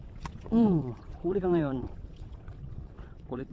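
A man's excited exclamations: three short, loud vocal calls with pitch sliding up and down, the last a 'wah', over a steady low rumble of wind and water.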